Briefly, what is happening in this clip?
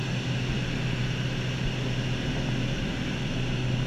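Single-engine propeller plane in cruise, its engine and propeller droning steadily as heard inside the cabin.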